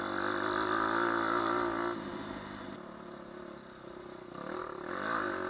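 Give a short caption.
Four-stroke single-cylinder dirt bike engine heard close up from on board, revving up and easing off as the bike rides a rough trail.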